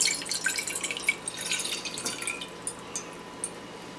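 Water poured from a glass measuring cup into a stainless steel saucepan, heard as a faint trickle and patter of drips. It thins out after a couple of seconds, with a few last drips near the end.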